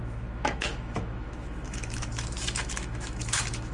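Trading cards being handled: a few sharp clicks, then a quick run of crisp ticks and rustles as cards are flicked and slid through the hands.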